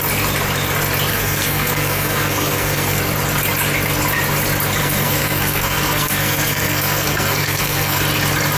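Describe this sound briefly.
Aquarium filter running: water trickling and dripping over a faint steady hum.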